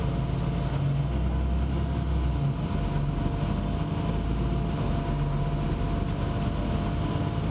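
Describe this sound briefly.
Interior of a LiAZ-5292.65 city bus on the move: the engine runs with a low drone that shifts in pitch as the bus changes speed, under a steady whine.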